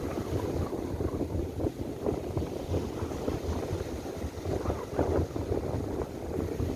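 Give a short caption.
Strong gusty wind buffeting the microphone, over surf breaking on a sandy beach.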